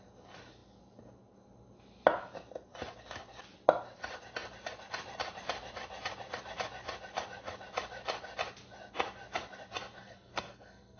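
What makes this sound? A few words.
knife chopping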